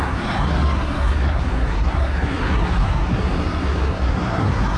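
Street ambience: steady road traffic noise with a deep rumble, no single event standing out.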